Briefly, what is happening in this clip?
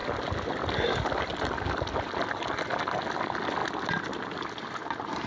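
Chicken and tomato gravy bubbling steadily in a large aluminium pot over a wood fire. Sharp metal clinks of a ladle against the pot come at scattered moments as it is stirred.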